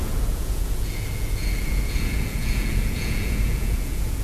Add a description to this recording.
inside the church hall in the early afternoon. silent movemnts of visitors inside - outside the traffic of the shopping mall, soundmap nrw - social ambiences and topographic field recordings